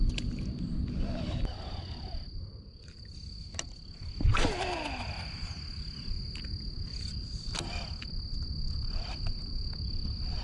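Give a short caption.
A steady high-pitched insect drone.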